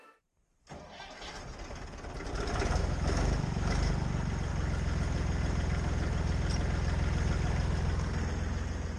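Old Massey Ferguson tractor's engine starting about a second in, then running steadily.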